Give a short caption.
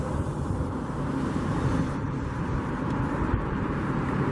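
Steady road traffic noise: vehicle engines and tyres running continuously.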